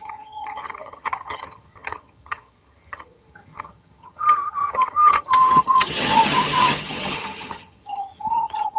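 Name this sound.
whistling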